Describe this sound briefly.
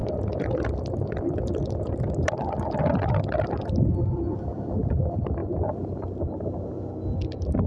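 Wind buffeting and rumbling on the microphone of a moving motorcycle, over the engine running and tyres on a wet road.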